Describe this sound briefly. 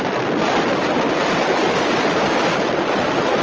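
Steady, unbroken rush of wind over the microphone mixed with lapping ripples on a shallow brackish lagoon.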